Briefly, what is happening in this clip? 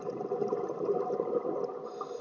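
Scuba diver's own breathing through a regulator.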